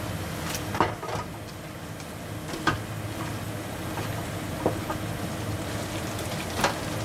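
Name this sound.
frying pan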